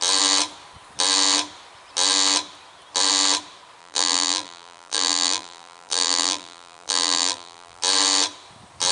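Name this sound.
level crossing buzzer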